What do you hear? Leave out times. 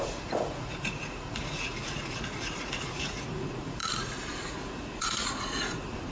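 Metal spoon stirring chia seeds in coconut milk in a ceramic bowl, with light scrapes and a soft swishing.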